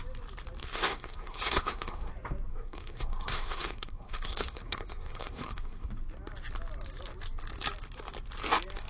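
Foil wrappers of Panini Prizm retail basketball card packs being torn open and crinkled by hand, in irregular bursts. The loudest bursts come about a second in, near two seconds, and near the end.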